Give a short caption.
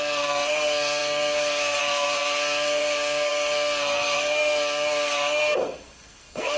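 Small tube sander running with a steady whine while a copper strip is held against its sanding sleeve.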